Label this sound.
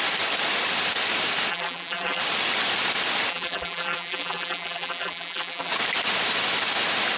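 water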